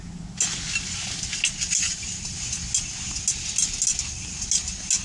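Sharp, irregular clicks and ticks, about a dozen starting about half a second in, from a small ice fishing rod and reel being handled and reeled.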